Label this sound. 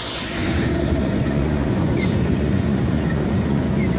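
freight train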